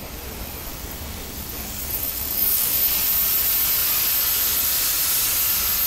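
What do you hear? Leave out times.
Steady low rumble of a moving train.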